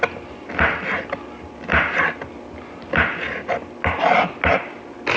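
Chef's knife slicing through bell peppers and knocking on the cutting board: about five sharp chops roughly a second apart, with lighter taps between. A steady hiss starts near the end.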